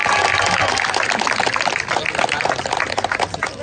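A small crowd clapping by hand, rapid uneven claps that die away near the end.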